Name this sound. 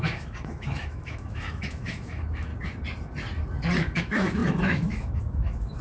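dog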